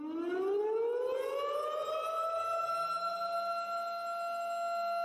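Tornado warning siren starting up after a brief gap, its wail climbing in pitch for about three seconds and then holding steady.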